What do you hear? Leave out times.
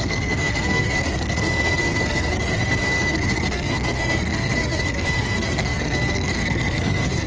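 Helicopter hovering, heard close from the open cabin door.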